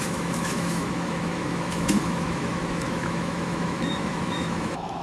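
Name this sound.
pinpointer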